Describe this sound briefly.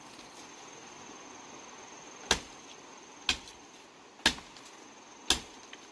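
Machete chopping bamboo.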